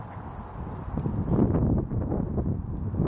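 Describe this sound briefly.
Carp crowding in shallow water, splashing and slurping at the surface.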